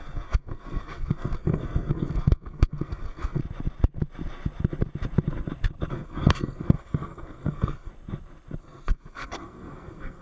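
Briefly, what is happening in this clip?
Handling noise from a camera strapped to a running dog's chest harness: a steady low rumble of rubbing and jostling, broken by frequent irregular knocks as the mount bumps with the dog's strides.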